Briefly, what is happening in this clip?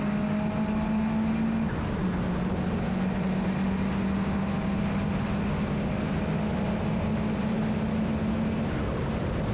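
Proton Waja's engine running hard on track, heard from a front-bumper microphone. Its note holds steady for stretches and dips and climbs a few times, under heavy wind and road rush.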